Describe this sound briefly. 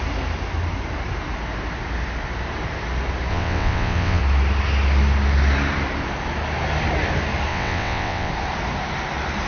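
City street traffic: steady road noise and engine rumble from passing vehicles.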